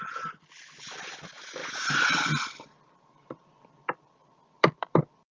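A man's long, noisy breath, then several short, sharp clicks.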